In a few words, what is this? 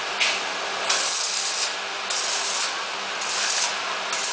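hiss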